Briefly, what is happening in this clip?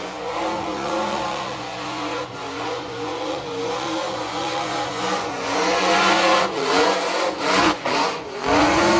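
A burnout car's engine revving hard, its pitch swinging up and down over and over as the driver works the throttle, with the rushing squeal of rear tyres spinning and smoking on the pad.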